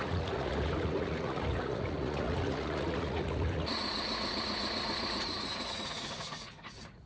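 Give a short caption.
Boat engine running on a cleaning run with Seafoam added to its crankcase oil.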